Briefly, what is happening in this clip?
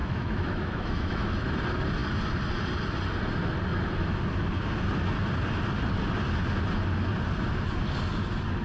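Wind rushing over an action camera's microphone, mixed with a snowboard sliding and scraping over packed snow during a downhill run.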